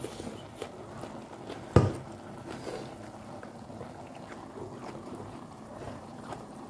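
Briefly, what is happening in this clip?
Eating sounds: chopsticks clicking against a small ceramic rice bowl, a few sharp clicks spread out, with quiet mouth sounds of eating between them.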